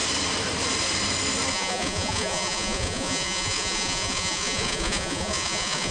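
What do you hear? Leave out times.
Passenger train running on a curve, heard from an open coach window.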